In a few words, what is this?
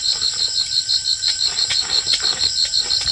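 insects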